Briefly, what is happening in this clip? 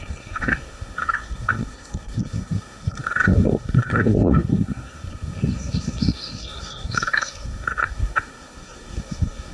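Wild turkey calls.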